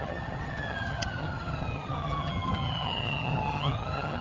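Apache attack helicopter flying by: the rotor thudding low under a high turbine whine that slides slowly down in pitch, then jumps up and climbs again near the end.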